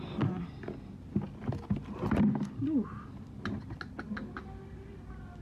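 Handling noise: a series of knocks and thumps as the phone camera and the tablet box are moved about on a wooden table, the loudest thump about two seconds in, followed by lighter taps and clicks.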